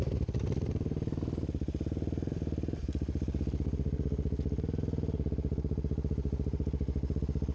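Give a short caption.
2011 Husqvarna TE 449 dirt bike's single-cylinder engine running steadily as the bike is ridden along at an even pace, with a couple of brief knocks.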